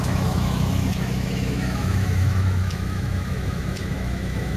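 Motor vehicle engine running, a loud, steady low rumble.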